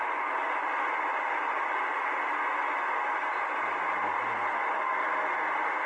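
CB radio loudspeaker giving out a loud, steady hiss of static on the 11-metre band, with no voice on the channel.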